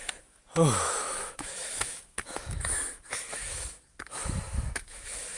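A person breathing hard while climbing steps, with a falling, sighing exhale about a second in. Low footfall thumps and knocks from the phone being handled come through now and then.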